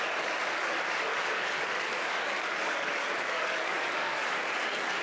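An audience applauding: steady, even clapping that holds at one level.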